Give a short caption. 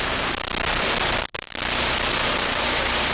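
Steady, loud rushing noise with a constant low hum on the FPV plane's flight audio, like an electric motor and propeller at cruise under wind.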